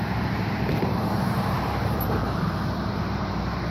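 A steady low engine drone with an even rushing noise over it, as of a motor vehicle running close by.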